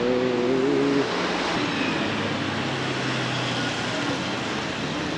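Road traffic: vehicles running past on a street, with an engine's steady low hum in the middle.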